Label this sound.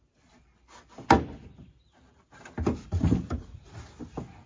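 aluminum boat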